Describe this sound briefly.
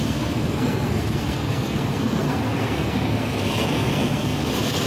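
Wind blowing on the microphone.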